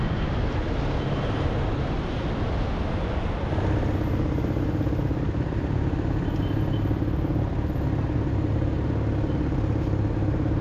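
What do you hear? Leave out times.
Steady rushing road and wind noise of a vehicle driving along a highway.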